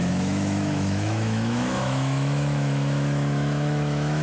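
Four-wheel-drive car's engine revving hard under load while climbing a hill. It runs at high, steady revs, and its pitch drops to a lower steady note about two seconds in.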